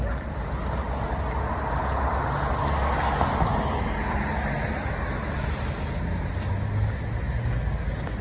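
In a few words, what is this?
road traffic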